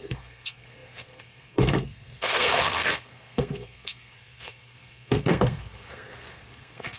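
Craft materials being handled on a desk: light taps and clicks, a loud thud about one and a half seconds in, a brief scraping rustle just after it, and a second thud about halfway through.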